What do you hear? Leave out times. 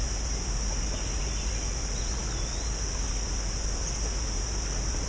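Steady high-pitched drone of summer insects in the trees.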